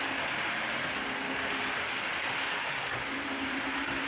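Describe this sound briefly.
OO gauge model train running along the track.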